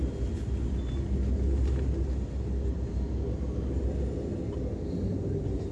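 Amtrak passenger train rolling along, heard from inside the car: a steady noise of wheels on rails and the moving car, mostly low in pitch.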